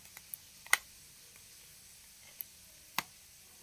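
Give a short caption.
Hands opening a small white cardboard earphone box: irregular sharp clicks and crinkles as the seal is peeled and the card flaps and plastic tray are handled.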